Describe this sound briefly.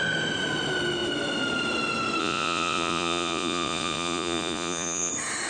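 Keikyu 1000 series electric train braking to a stop in an underground station: its inverter-driven traction motors whine in several tones that fall steadily in pitch as it slows, echoing off the station walls.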